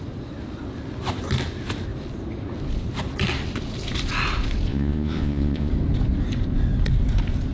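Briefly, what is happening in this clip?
A lacrosse ball thrown hard against a concrete wall and caught in a lacrosse stick.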